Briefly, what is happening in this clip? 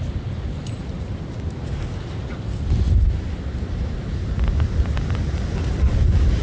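Low wind rumble on the microphone through most of it.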